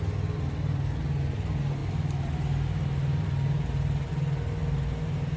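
Auxiliary power units running on parked semi-trucks: a steady, loud low engine drone with an even pulse.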